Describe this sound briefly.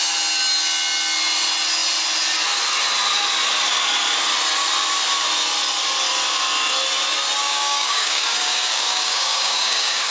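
Makita 9-inch angle grinder, in a dust-extraction cutting guard, cutting along the grout line of a tile floor. It runs with a steady high whine over a grinding noise.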